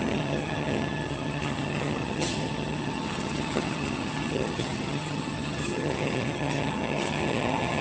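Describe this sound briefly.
Toilet paper production line running: conveyors and roll-handling machinery make a steady mechanical noise.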